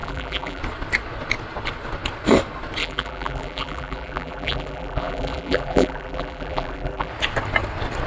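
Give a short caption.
Close-up eating sounds: chewing a mouthful of instant noodles and chewy beef skin, with soft wet mouth clicks and light taps of wooden utensils in a ceramic bowl.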